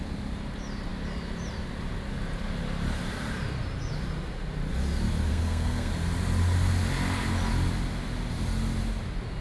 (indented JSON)
{
  "title": "和安公園, Da’an Dist., Taipei City - in the Park",
  "date": "2015-07-30 16:21:00",
  "description": "in the Park, Raindrop, After the thunderstorm",
  "latitude": "25.03",
  "longitude": "121.54",
  "altitude": "17",
  "timezone": "Asia/Taipei"
}